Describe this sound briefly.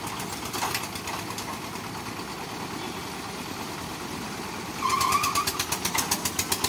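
Road traffic crossing a level crossing: engines running steadily.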